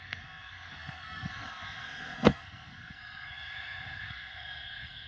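Radio-controlled model C-130 Hercules flying past overhead, its four propellers making a steady high whine of several close tones that swells and then fades slightly. A sharp click about two seconds in is the loudest sound, over a low rumble.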